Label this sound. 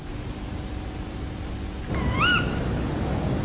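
animal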